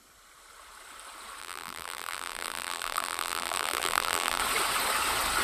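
Running water of a stream, fading in gradually and then holding steady.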